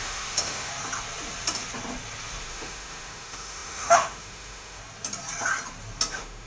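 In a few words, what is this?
stirring pan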